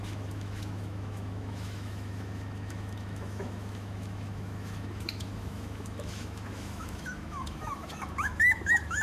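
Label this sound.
puppy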